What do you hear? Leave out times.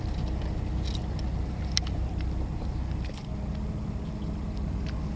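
A fishing boat's engine running steadily with a low drone.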